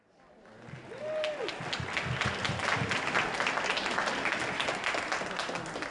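Audience applause: many hands clapping, fading in over the first second and then holding steady.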